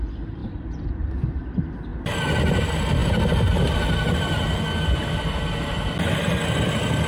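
Electric motors and gearboxes of a battery-powered ride-on toy Mercedes-AMG GLC 63 whining steadily as it drives along a paved road, with tyre noise. The sound starts abruptly about one and a half seconds in, after a low outdoor rumble.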